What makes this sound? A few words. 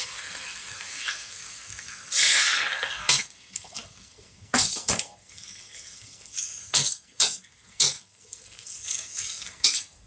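wok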